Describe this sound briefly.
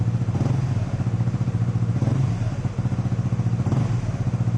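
Honda RS150's 150 cc single-cylinder four-stroke engine idling steadily through an aftermarket SCK Racing 32 mm exhaust, with a light clatter now and then. The engine and ECU are otherwise stock.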